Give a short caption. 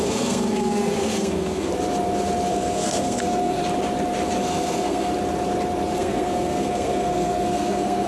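Heuliez GX 137L city bus under way, heard from inside the cabin: its engine and drivetrain drone steadily. A whine slides down in pitch.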